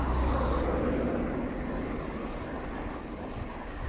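Steady wind rumble on the microphone of a camera riding on a road bike in motion on asphalt, with a swell of broader road noise in the first second or two.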